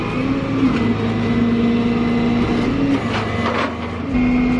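Flatbed tow truck running its hydraulics to tilt the bed: a steady mechanical hum with a whine that shifts in pitch a few times, and brief higher squeaks about three and a half seconds in.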